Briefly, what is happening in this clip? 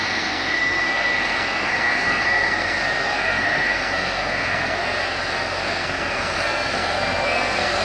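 Jet engine of a jet-powered school bus running with a steady roar and a steady high whine as the bus makes its rolling start.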